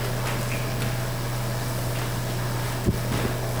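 Steady low hum of room tone, with one brief low thump about three seconds in.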